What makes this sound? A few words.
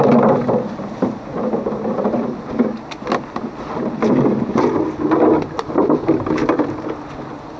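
leaves rustling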